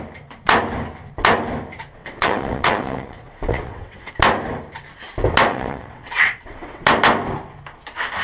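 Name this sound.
gunshot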